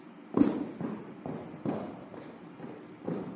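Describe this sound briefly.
Several irregular knocks and thumps over a quiet background.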